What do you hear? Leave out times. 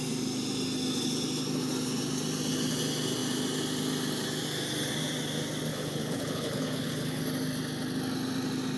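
MaxGreen engine-powered cylinder lawn mower running steadily as it is pushed across grass, its small petrol engine at a constant speed.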